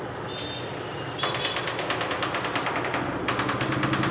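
Small hammer tapping a wall tile to bed it in: one tap about half a second in, then two runs of fast, light taps, about ten a second.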